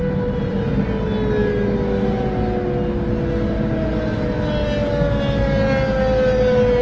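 Outdoor tornado warning siren wailing, several tones that hold or slowly slide down in pitch, heard from inside a moving car over its road noise.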